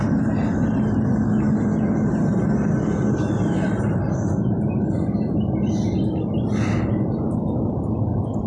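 Steady outdoor background noise with a low hum, easing off about halfway through.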